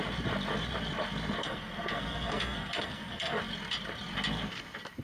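Full-size Ford Bronco engine idling with a steady low note, with a run of sharp clicks, about two a second, through the middle; the engine sound drops away near the end.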